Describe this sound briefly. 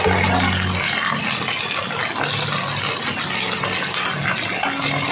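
Sauce-coated whole chicken sizzling in a hot double-sided grill pan while it is basted, with a few light taps and scrapes of the basting utensil on the meat and pan.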